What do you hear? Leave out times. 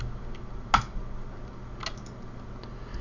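Typing on a computer keyboard.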